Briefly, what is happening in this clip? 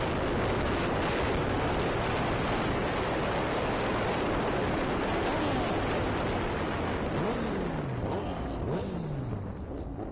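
Heavy wind rush over the microphone with a motorcycle engine running at highway speed.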